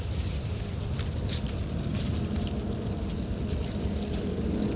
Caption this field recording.
dried grass at the shore of the river is the place where I hide my mics...wind comes through the grass...